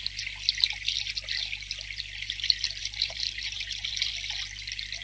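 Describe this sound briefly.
A garden water feature: a thin stream of water falling from a wooden trough into a small basin, trickling steadily without a break.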